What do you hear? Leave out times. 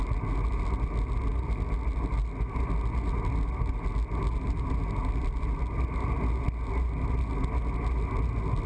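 Steady wind and road noise buffeting a road bike's handlebar-mounted camera microphone while riding on pavement: a deep, unbroken rumble with a constant rush above it.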